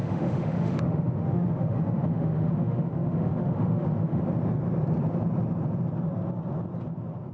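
Steady, loud rumble of a jet airliner heard from inside the cabin, with a single click about half a second in; it fades out near the end.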